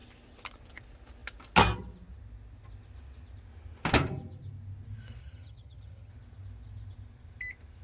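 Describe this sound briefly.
Furrion RV microwave oven: two loud knocks.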